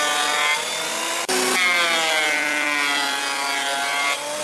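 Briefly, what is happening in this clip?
Hammer striking a chisel on wood in several quick runs of taps.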